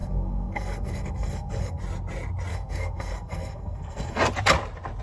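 Hands rubbing and picking at small dry material, a soft rubbing rustle with a run of faint ticks, and two louder rustles about four and four and a half seconds in.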